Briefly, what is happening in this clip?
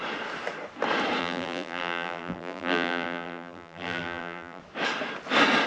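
A climber's heavy breathing from exertion on a steep ascent, close to the microphone.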